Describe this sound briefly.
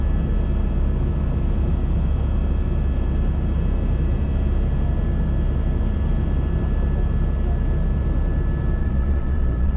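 Helicopter in flight: a loud, steady drone of rotor and turbine, with several steady high whining tones over it.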